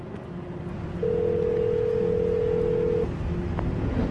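A telephone tone: a single loud steady tone lasting about two seconds, over a low steady hum, with a couple of faint clicks near the end.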